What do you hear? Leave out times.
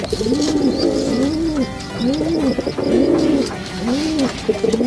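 Domestic pigeons cooing.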